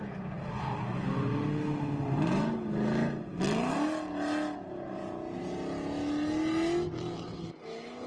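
Drift car's engine revving hard in repeated rising pulls as it slides, with loud noisy bursts from about two and a half to four and a half seconds in.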